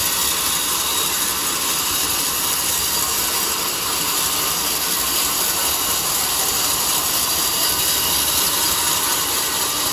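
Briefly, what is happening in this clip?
Sawmill saw cutting through a teak log: a steady, unchanging mechanical noise.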